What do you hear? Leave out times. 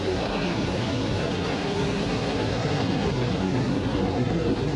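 Steady drone of a small jump plane's engine and propeller with rushing air, heard inside the cabin.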